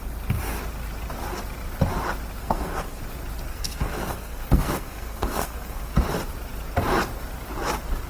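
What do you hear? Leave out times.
Snow and ice being swept and scraped off a car's windshield and hood by hand, in short irregular strokes.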